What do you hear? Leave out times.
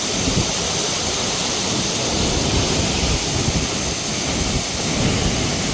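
Sea waves breaking over rocks and washing up a sandy beach in a continuous surf wash, with wind gusting on the microphone as an uneven low rumble.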